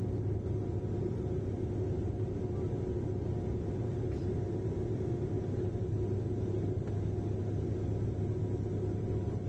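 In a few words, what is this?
airplane engine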